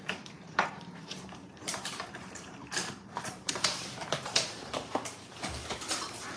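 A dog gnawing a hard chew: irregular crunching and cracking clicks, sparse at first and coming thick and fast from about one and a half seconds in.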